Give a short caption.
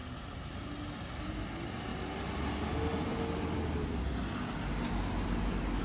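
Road traffic passing.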